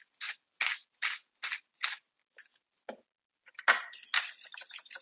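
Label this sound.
salt grinder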